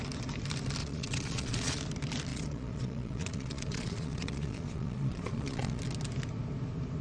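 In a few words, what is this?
paper wrapper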